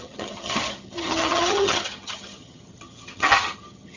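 Light metal clinks and taps from a stainless measuring spoon being handled at a counter and tipped into a water bottle. The loudest knock comes about three and a half seconds in. A person hums a short note partway through.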